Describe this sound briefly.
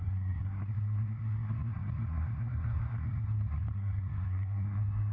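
Snowmobile engine running at trail speed, its pitch rising and falling over and over as the throttle is opened and eased.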